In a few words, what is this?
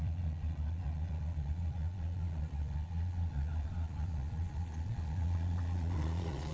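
car engine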